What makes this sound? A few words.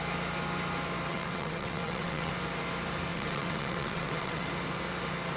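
lawn mower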